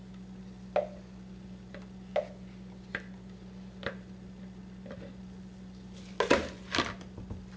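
Small clicks and knocks of a plastic pitcher and utensils while soap batter is drizzled into a silicone loaf mold, about four sharp ticks spread out, then a couple of louder clattering knocks near the end as the pitcher is set down and a spatula taken up. A steady low hum runs underneath.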